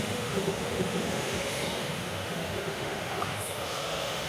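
Potato sticks deep-frying in a large wok of hot oil: a loud, steady sizzle of bubbling oil.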